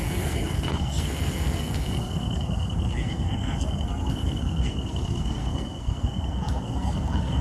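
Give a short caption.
An insect trilling steadily on one high pitch, a fast even pulsing, over a low rumble of background noise, with a few faint clicks.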